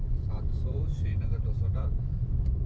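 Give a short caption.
Steady low road and engine rumble inside a moving car's cabin.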